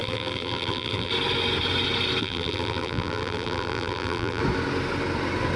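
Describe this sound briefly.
Combine harvester's diesel engine running under load as it tows a rice cart bogged in mud.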